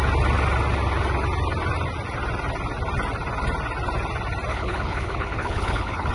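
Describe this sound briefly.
A tractor's diesel engine running steadily as the tractor wades through floodwater.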